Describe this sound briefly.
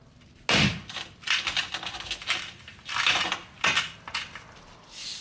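Hard crystals being crushed and scraped on a glass tabletop.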